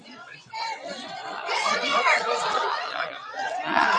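Many voices chattering and calling out over one another, as from spectators and players at a soccer match. The voices build and get louder from about a second in.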